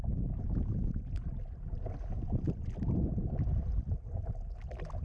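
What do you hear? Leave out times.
Kayak paddle strokes: the double-bladed paddle dipping and splashing in calm water, with water dripping off the blade and small clicks and knocks, over a steady low rumble.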